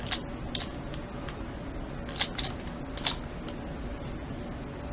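About half a dozen sharp computer-input clicks from mouse or keyboard, at irregular gaps, over a faint steady hum.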